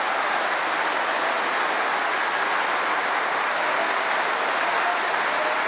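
A large crowd applauding steadily, many hands clapping at once, with a few voices rising faintly near the end.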